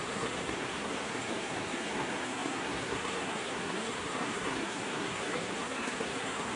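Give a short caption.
Steady rushing of water pouring through a river sluice.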